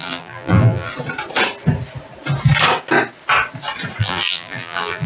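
Plastic shrink-wrap being slit and peeled off a box of hockey cards, crinkling on and off, with a few light knocks from handling the box.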